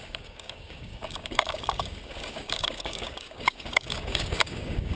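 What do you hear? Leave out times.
Wind rushing over a helmet-mounted GoPro microphone during a fast downhill mountain-bike run, swelling and easing with speed. Under it, the bike's tyres crunch over dirt and rock, with frequent sharp rattles and knocks from the bike over bumps.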